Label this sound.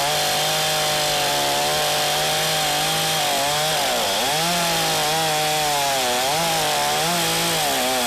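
chainsaw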